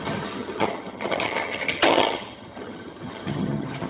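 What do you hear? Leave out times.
Handling noises on a repair bench: several sharp knocks and clacks.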